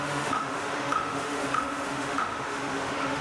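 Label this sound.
hammer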